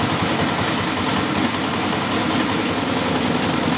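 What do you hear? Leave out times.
Engine-driven areca nut dehusking machine running steadily while it dehusks oven-dried young areca nuts.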